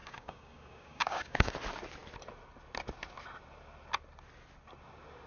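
Scattered light clicks and taps over a quiet background, loudest about one to one and a half seconds in.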